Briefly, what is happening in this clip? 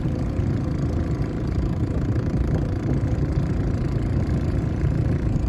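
ATV (quad bike) engine running steadily while riding across sand.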